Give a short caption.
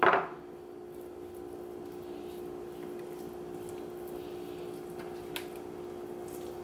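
Hands rubbing and patting seasoning onto a whole black sea bass on a cutting board, heard as faint wet handling sounds over a steady hum.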